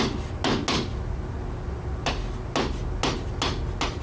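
A pen tip tapping against a screen while handwriting numbers and letters: about seven short, sharp taps at uneven intervals.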